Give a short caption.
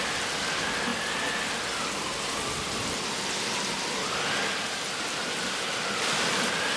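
Heavy rain and wind of a hurricane, a steady loud hiss.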